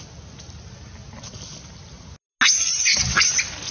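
Wind rumbling on the microphone, then, after a short break, a loud harsh burst of about a second: a macaque mother scuffling through dry leaf litter as she dashes off with her baby.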